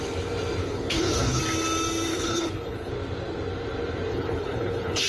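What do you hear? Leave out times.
Commuter railcar toilet flushing.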